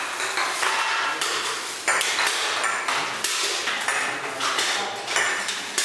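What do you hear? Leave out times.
Empty aluminium drink cans clinking and knocking together as they are handled and stacked: an irregular run of metallic knocks and short pings, with a few louder clatters.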